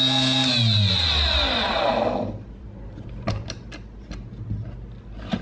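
Mini lathe's electric motor and drill chuck running with a steady high whine, then switched off and spinning down, the pitch falling for about two seconds until it stops. A few light clicks and taps follow as the work is handled.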